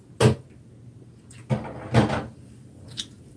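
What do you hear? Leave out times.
A handful of sharp, separate clicks and knocks of chopsticks against ceramic dishes during eating.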